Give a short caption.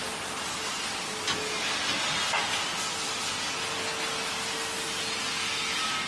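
Vacuum frying machine running with a steady hiss and a faint steady hum.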